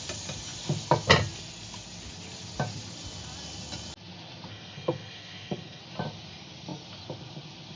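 Potato slices frying in hot oil in a nonstick pan, a steady sizzle. A slotted spatula clicks and scrapes against the pan as the slices are lifted out, with three sharp knocks close together about a second in.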